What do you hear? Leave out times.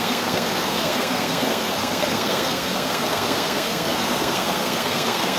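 Shallow river flowing steadily over rock shelves and stones, an even rushing and babbling of water.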